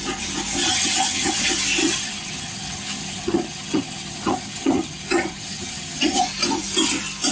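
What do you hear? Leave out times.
Spatula stirring and scraping frying onion-and-spice masala around a metal kadai, with sizzling.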